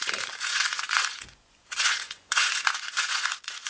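Pearl beads clicking and rattling against each other and the sides of a clear plastic box as fingers rummage through them, with a short pause about halfway through.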